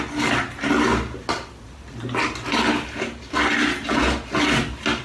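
Home-made plunger, a stick wrapped in t-shirts, pumped up and down in a clogged bathroom floor drain: a rough surge of sound with each stroke, about two or three strokes a second, with a short lull about one and a half seconds in. The pumping is meant to force water down and push the blockage through.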